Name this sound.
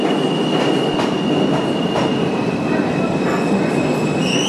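subway train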